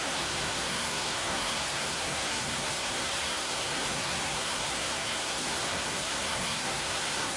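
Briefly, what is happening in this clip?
Korean Launch Vehicle 7-ton-class liquid-propellant rocket engine (kerosene and liquid oxygen) at full steady firing in a hot-fire test: a very loud, even rushing noise that holds without change, strongest in the upper range.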